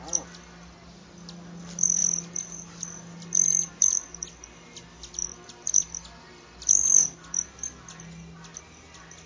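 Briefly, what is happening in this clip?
Hummingbirds' high, squeaky chip and chatter calls in repeated short bursts.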